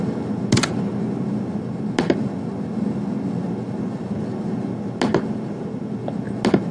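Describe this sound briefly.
About fifteen sharp computer mouse clicks, scattered singly and in quick runs of two to four, over faint room hiss.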